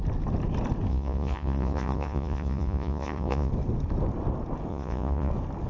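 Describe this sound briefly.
Raleigh MXR DS 29er mountain bike ridden over a rough, stony dirt track: a steady rumble of tyres and rattling bike, with scattered clicks and knocks as it hits stones, and wind on the microphone.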